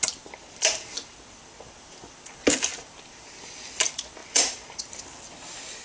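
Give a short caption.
Wet mouth sounds, scattered sparse clicks and lip smacks, from someone licking chocolate off his lips.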